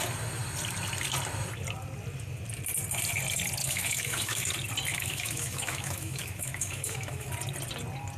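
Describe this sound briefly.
Kitchen tap water splashing into a glass bowl of small grains while hands swish and rub them to rinse them.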